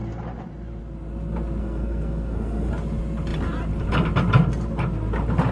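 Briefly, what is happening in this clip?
Diesel engine of a JCB backhoe loader running steadily with its hydraulics working. Bursts of clatter and scraping come as the bucket digs and dumps soil into a tractor trolley.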